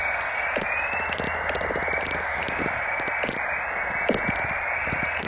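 Natural radio (VLF) signals recorded by the Halley receiver in Antarctica and played as audio. A steady plasmaspheric hiss runs throughout, broken by irregular sharp clicks from sferics, with faint rising chorus tones sweeping up near the top of the hiss.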